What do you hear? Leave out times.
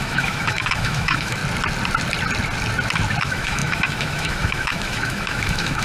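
Underwater sound heard through the camera.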